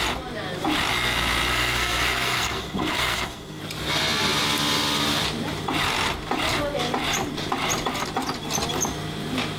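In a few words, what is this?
sewing machine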